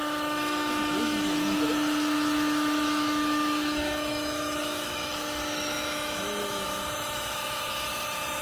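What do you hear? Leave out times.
Hydraulic power unit of a vertical textile baler running with a steady pitched hum.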